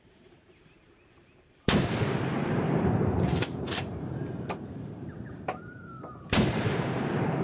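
Two gunshots from a hunter's gun about four and a half seconds apart, each with a long echo rolling away through the woods for several seconds. A bird chirps a few times between the shots.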